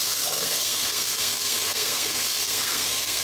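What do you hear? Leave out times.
Chopped onion and grated carrot sizzling in hot vegetable oil in a multicooker bowl on its frying setting.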